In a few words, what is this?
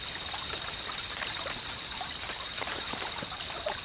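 ambient drone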